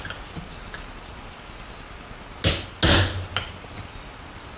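Two hammer blows on a small steel punch about half a second apart, a little past the middle, the second louder, each with a short ring. They are bucking a small rivet flat between two hand-held punches, setting it to join the halves of a carrier bearing assembly.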